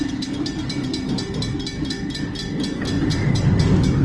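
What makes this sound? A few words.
crossing bell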